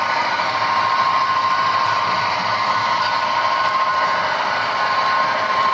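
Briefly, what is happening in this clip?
HO scale model passenger train running along the track, a steady whir of wheels on rail and motor with a faint wavering whine, getting gradually louder as it comes closer.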